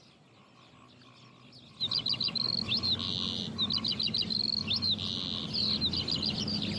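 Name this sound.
birds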